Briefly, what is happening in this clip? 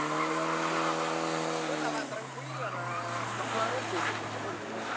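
A car drifting: its engine revving up and down again and again, with tyres squealing as it slides sideways.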